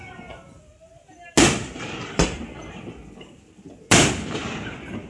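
Aerial firework shells bursting: three sharp bangs at about a second and a half, two and a half and four seconds in, the second one weaker, and another right at the end, each trailing off in a long echo.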